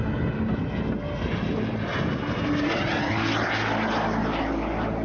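Radio-controlled model turbine jet making a low, fast pass: a rushing jet whoosh that swells to its loudest about three and a half seconds in, then fades.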